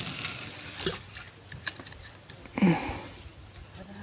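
Fishing tackle handled in a wooden boat as a rod is readied to cast: a soft hiss for about the first second, then scattered light clicks and knocks, with two brief low pitched sounds about a second and nearly three seconds in.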